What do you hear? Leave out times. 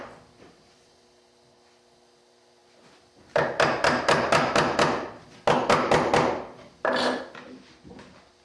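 A steel chisel being driven into hardwood by rapid hammer taps, chopping out the waste of a half-blind dovetail socket.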